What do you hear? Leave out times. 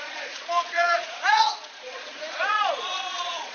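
Spectators and players shouting and calling out in raised, high-pitched voices during a water polo game, several loud yells over a steady haze of crowd and pool noise.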